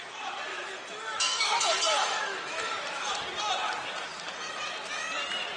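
Boxing ring bell ringing about one and a half seconds in to end the round, over the shouts and noise of the arena crowd.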